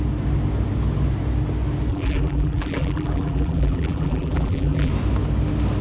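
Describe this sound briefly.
A steady low mechanical hum, with a few light clicks scattered through it.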